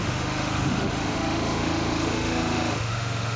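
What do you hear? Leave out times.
Quad bike (ATV) engine running under load as the machine crawls over rocks and brush, its note rising and falling with the throttle. Tyres crunch over stones and undergrowth.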